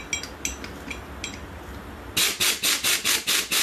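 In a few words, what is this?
impact wrench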